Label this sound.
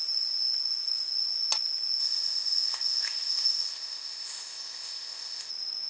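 insect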